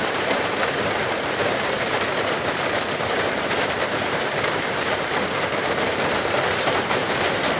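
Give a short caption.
Debris flow: a steady rushing noise of water carrying rock, with fine clicking of stones knocking together in it.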